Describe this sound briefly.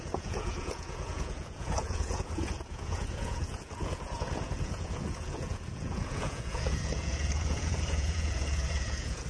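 Motorcycle engines running at low speed on a rough dirt trail.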